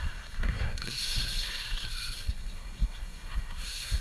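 Spinning reel's drag buzzing as a hooked carp pulls line off: one run of about a second and a half starting about half a second in, then a shorter burst near the end.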